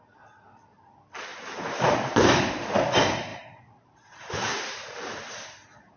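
Karate gi swishing and snapping with fast punches and blocks: a cluster of about three sharp snaps two to three seconds in, then another swish about a second later.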